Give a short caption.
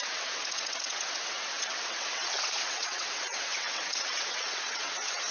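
Shallow, clear river running over stones.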